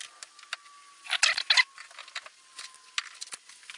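Light metallic clicks and taps from the lathe and the locomotive wheelset mounted in it as the wheelset is handled between centres, with a little cluster of taps about one and a half seconds in. Under them runs a faint high whine that slowly falls in pitch.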